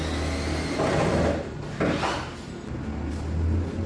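Two short scraping rubs of wood, about a second apart, as a kitchen wall cabinet is handled during fitting.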